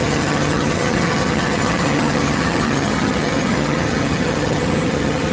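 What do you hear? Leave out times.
Horizontal hydraulic baler running.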